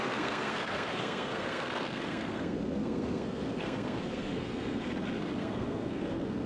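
Steady rushing roar of an atomic blast wave on a 1955 newsreel soundtrack: one dense, even noise with no single bang, holding the same level throughout.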